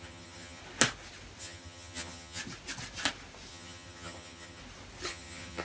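Scissors snipping into the quilted shell of a down jacket: a scattering of faint clicks and rustles, the sharpest about half a second in.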